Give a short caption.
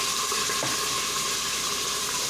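Chunks of beef roast sizzling as they sear in hot oil in an Instant Pot's inner pot on the high sauté setting.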